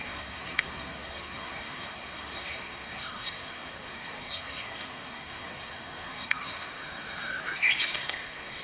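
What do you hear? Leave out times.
Steady outdoor background hiss, with short bird chirps now and then and a few scattered clicks.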